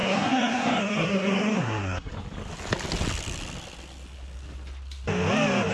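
Quadcopter drone's propellers whining steadily, the pitch rising and dipping as it manoeuvres. For about three seconds in the middle the whine drops out and gives way to a rougher, quieter noise with a few sharp clicks over a low hum, and then the whine returns.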